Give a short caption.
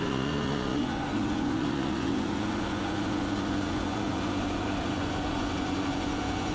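Motorcycle engine under way.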